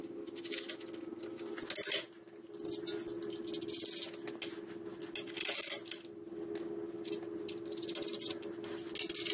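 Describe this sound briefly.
Metal parts and hand tools clinking, knocking and rattling during assembly work, in many short irregular clicks.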